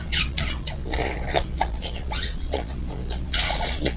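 Rapid short clicks and rustling noises close to the microphone, with a brief burst of hiss about three seconds in, over a low steady electrical hum.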